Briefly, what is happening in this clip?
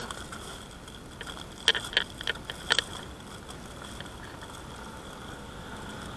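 Plastic grocery bag crinkling and rustling as hands rummage through it.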